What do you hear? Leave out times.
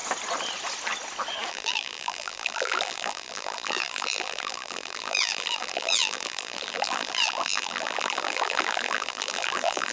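A family of mute swans, adult and brown cygnets, calling on the water: a steady stream of short calls overlapping one another.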